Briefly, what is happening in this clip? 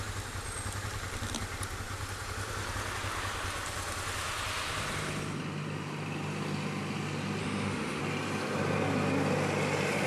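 Honda Transalp 650's V-twin engine running at low speed.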